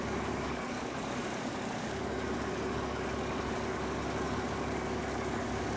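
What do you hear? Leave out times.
Cummins 8.3 L inline-six diesel running steadily at idle in the forklift, turning the hydraulic pump through its newly built driveshaft.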